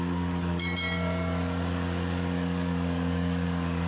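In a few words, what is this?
tractor engine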